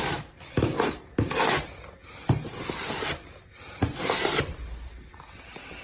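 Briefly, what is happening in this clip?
Wallpaper being worked by hand during a splice: a run of quick scraping and rubbing strokes on paper.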